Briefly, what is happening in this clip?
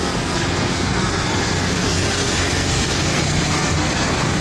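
Steady road-traffic noise, with vehicle engines running and passing, rising and falling gently in level.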